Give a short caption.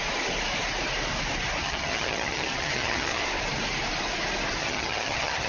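Heavy downpour: a loud, steady rush of rain falling on pavement and trees.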